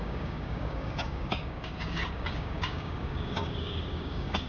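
Steady low rumble of street traffic, with scattered sharp clinks of a metal ladle against a large steel pan as poha is scooped and served.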